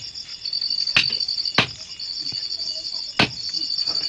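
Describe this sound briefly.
Raw chicken being chopped into pieces with a large knife on a wooden log stump: about eighteen sharp chops at an uneven pace.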